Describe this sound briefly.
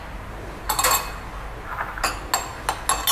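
Kitchen knife slicing through cooked pork and knocking on a wooden cutting board.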